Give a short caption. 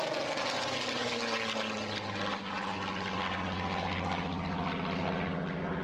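Supermarine Spitfire Mk XIX's Rolls-Royce Griffon V12 engine and propeller flying a display pass.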